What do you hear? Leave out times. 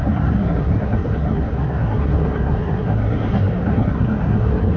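Steady low rumble of a passing double-stack intermodal freight train, its wheels rolling over the rails.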